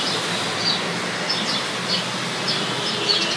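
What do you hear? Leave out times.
Several birds chirping: a busy, steady stream of short, high chirps over a faint low hum.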